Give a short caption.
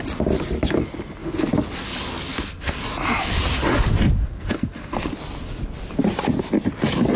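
Irregular knocks, thumps and scraping as a fish is handled and moved about on a plastic kayak deck, with rustling noise at times.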